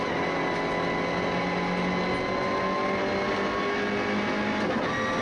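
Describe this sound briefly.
MINI Challenge race car engine heard from inside the cockpit at racing speed.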